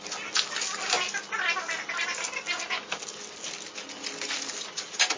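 Irregular scraping, rustling and small clicks of hands stripping and working an aluminum service entrance cable at the top of a metal electrical panel.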